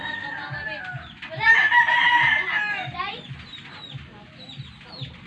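A rooster crowing: a long held call about one and a half seconds in is the loudest sound, with a fainter held call at the start and short falling calls after it. Faint low thumps recur about twice a second underneath.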